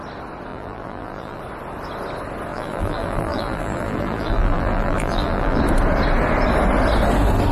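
Outdoor street noise with a few faint bird chirps, then a low wind rumble on the microphone that builds from about halfway through and keeps growing louder.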